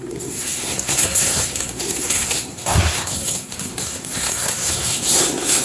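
Thin protective wrapping crinkling and rustling as it is pulled off a small SSD enclosure by hand, with a soft knock about two and a half seconds in.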